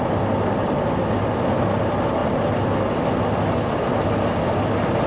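Diesel railcar's engine idling steadily while stopped at a station, an even low hum with no change in pitch.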